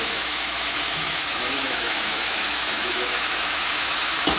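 Meat strips for tibs with sliced onion, green pepper and tomato sizzling steadily in a frying pan, with a couple of sharp knocks near the end.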